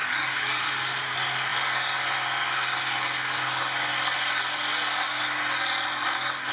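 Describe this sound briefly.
Farm tractor's diesel engine running hard under full load while dragging a weight-transfer sled through mud at a tractor pull.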